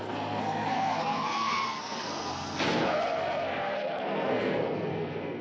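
Car tires squealing in a skid, with road and engine noise, from a film's chase soundtrack. The wavering squeal rises and falls, grows louder again about two and a half seconds in, and fades near the end.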